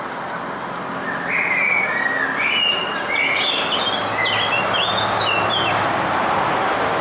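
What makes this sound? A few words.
bird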